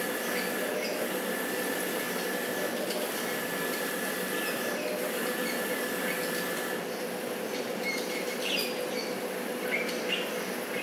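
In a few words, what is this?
air conditioner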